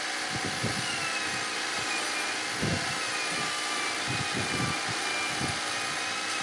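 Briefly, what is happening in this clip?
Wood lathe spinning a wooden spindle while a hand-held chisel cuts into it: a steady hiss of cutting with irregular scraping knocks as the tool bites, and a high whine that wavers in pitch runs through it.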